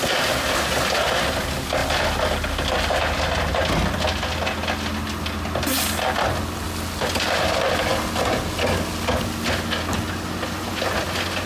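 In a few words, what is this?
earthmover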